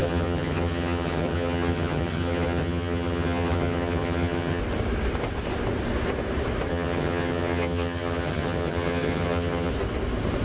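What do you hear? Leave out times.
Toei 5300 series electric train (set 5319, Mitsubishi GTO-VVVF) running along the track, heard from inside the car as a steady rumble of wheels on rail.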